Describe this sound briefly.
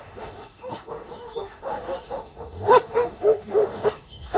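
A dog barking.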